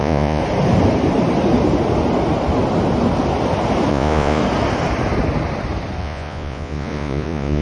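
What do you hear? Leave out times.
Large ocean waves breaking and washing up a sandy beach at high tide.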